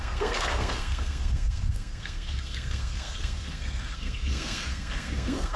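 A fishing reel being wound in while a hooked bass is played on a bent rod, under a steady low rumble of wind on the microphone, with a few faint brief scraping sounds near the start and near the end.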